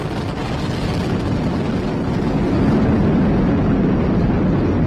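Falcon 9 first stage's nine Merlin 1D engines at full thrust during ascent: a steady low rumble of rocket exhaust that grows a little louder about halfway through.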